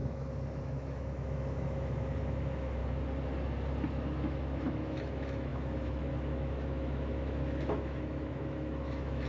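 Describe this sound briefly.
SANY hydraulic crawler excavator's diesel engine running steadily as it digs soil with its bucket.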